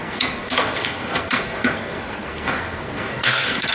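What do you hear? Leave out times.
Hand ratchet wrench clicking in repeated runs of strokes as the nut on an exhaust pipe clamp is undone.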